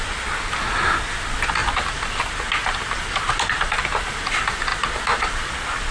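Computer keyboard being typed on, a short irregular run of key clicks that starts a little under two seconds in and stops just after five seconds, as a two-word name is typed.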